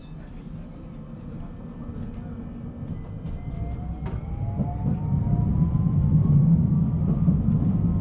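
Stockholm tram running and gathering speed: the low rumble grows steadily louder while a faint motor whine rises in pitch through the second half. There is a single sharp click about four and a half seconds in.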